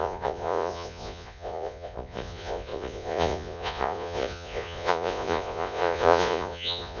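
Oxford-fabric water bottle holder bag being handled and folded up: irregular rustling and scraping of the fabric and straps, with scattered small clicks.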